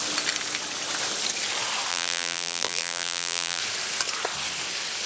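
Cucumber chunks and ground spices sizzling in hot oil in a metal karahi while a metal spatula stirs them, with a few sharp clinks and scrapes of the spatula against the pan.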